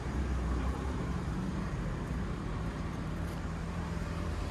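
Street ambience dominated by a steady low hum of motor traffic, with a held engine drone.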